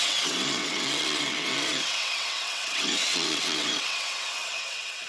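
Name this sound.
hammer drill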